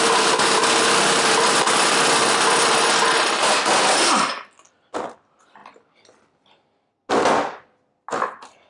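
Pneumatic impact wrench running steadily for about four and a half seconds, spinning the screw of a ball joint press to push the U-joint cross through the driveshaft yoke and press out a bearing cap, then stopping abruptly. A few short knocks follow.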